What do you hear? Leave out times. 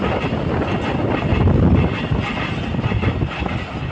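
Freight train's open wagons rolling past at speed, their wheels clacking steadily over the rail joints.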